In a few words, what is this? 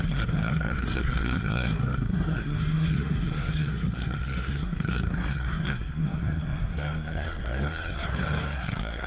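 ATV engine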